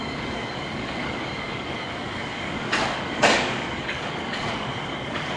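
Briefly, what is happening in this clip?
JR West 227 series three-car electric train pulling away from the platform with a steady running noise. Its wheels give a few sharp knocks over rail joints.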